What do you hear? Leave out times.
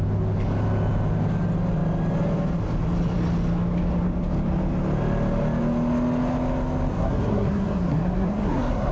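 1980 Porsche 911 SC's 3.0-litre air-cooled flat-six under full racing load, its pitch climbing again and again as it is driven hard through the gears. Very loud, with road and wind noise beneath it.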